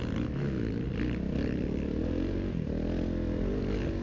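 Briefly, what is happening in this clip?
Kawasaki motocross bike's engine revving hard and falling off again and again as the rider accelerates and brakes around the track, heard from the rider's helmet with wind rush.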